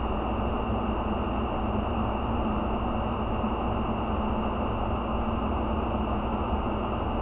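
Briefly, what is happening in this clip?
Steady machine hum and hiss, with a few faint mouse clicks in quick pairs and threes as folders are double-clicked open.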